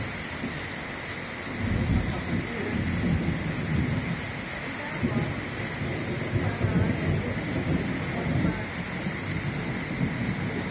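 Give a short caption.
Heavy rain pouring down steadily.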